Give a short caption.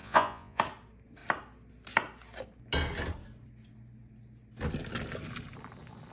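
Kitchen knife chopping on a wooden cutting board: a run of sharp knocks.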